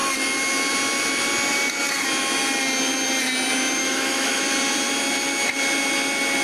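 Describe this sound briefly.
Sujata Powermatic Plus 900-watt juicer mixer grinder running as a centrifugal juicer, a steady motor whine. Its pitch dips slightly a few times as sweet lime halves are pushed down the feed chute onto the spinning blade.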